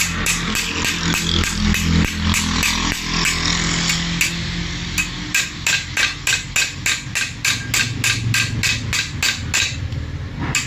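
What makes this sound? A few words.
spanner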